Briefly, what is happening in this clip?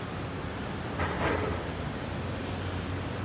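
Steady outdoor traffic noise.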